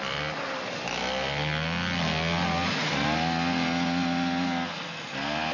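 Vintage snowmobile's two-stroke engine revving as the sled pulls away, its pitch rising and then holding. Near the end the engine briefly drops off and then picks up again.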